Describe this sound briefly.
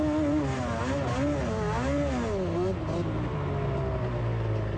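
Sport quad (ATV) engines revving hard in repeated surges on a steep sand dune climb, the pitch swinging up and down with the throttle.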